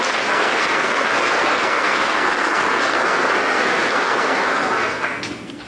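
Audience applauding, dying away about four and a half seconds in.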